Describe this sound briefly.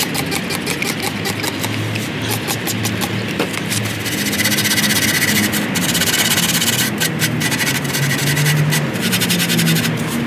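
A rag rubbing and wiping over the engine housing of a Briggs and Stratton edger, with spray-bottle squirts of cleaner, in irregular stretches of scrubbing hiss.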